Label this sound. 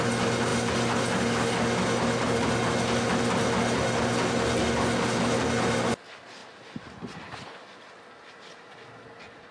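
dogs, treadmill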